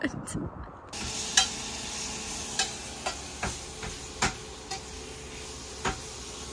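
Food sizzling in a frying pan: a steady hiss with scattered pops and crackles that begins about a second in and cuts off abruptly near the end. A few knocks come before it.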